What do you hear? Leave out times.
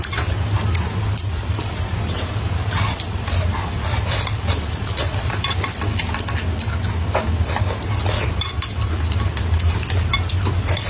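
Close-miked eating of stir-fried green peppers and rice: wet bites and chewing.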